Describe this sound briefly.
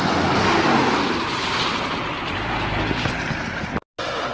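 Off-road 4x4 engine revving hard under load as it churns up a muddy slope.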